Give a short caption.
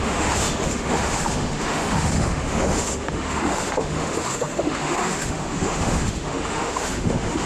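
Floodwater sloshing and splashing in irregular strokes as someone wades through a flooded street, with wind buffeting the microphone.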